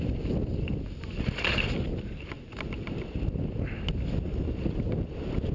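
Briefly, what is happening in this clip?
Wind buffeting a helmet-mounted action camera's microphone during a downhill ski run, a steady low rumble, with skis scraping and hissing on packed snow in surges.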